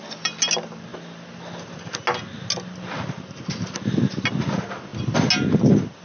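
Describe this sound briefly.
Hand tools being handled on a wooden beam: a steel square and ruler clicking and clinking against the wood, with pencil marking and scattered light knocks. A faint steady low hum runs underneath.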